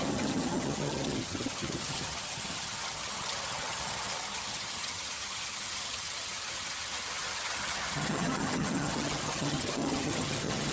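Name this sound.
thunderstorm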